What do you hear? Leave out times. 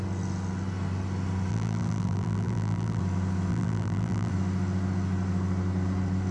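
Caterpillar 336D L ME excavator's six-cylinder C9 diesel engine running steadily with a deep drone while the machine digs and swings its bucket.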